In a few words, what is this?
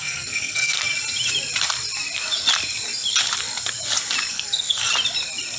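footsteps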